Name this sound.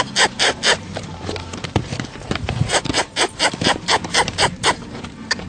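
horse hooves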